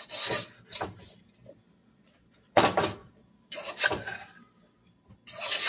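A spoon scraping and knocking against a pot as potatoes and Brussels sprouts are tossed in it, in about five short bursts with brief pauses between them.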